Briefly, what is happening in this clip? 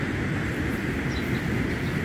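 Steady rushing noise of river water pouring through weir sluices, heard from a distance, with a low rumble and a few faint high chirps.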